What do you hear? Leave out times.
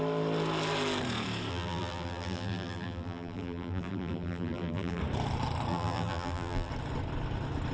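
Drag racing car engine at full throttle.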